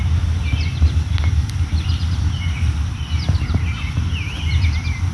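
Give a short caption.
Small songbirds chirping and twittering on and off, over a low steady background rumble.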